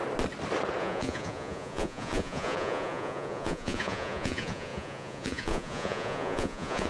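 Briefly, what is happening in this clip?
Wolff Artillery 120-shot fireworks cake firing.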